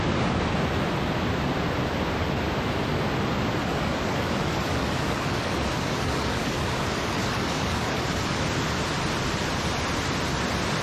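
Thudugala Ella waterfall: a steady, loud rush of water pouring down rock cascades. It starts after a split-second gap and cuts off abruptly near the end.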